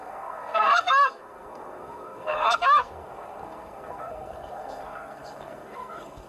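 Canada geese honking: two loud bursts of quick honks, about a second and two and a half seconds in, then fainter scattered honks.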